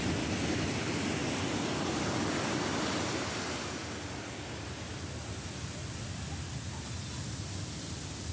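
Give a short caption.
Ocean surf breaking and washing up over the sand.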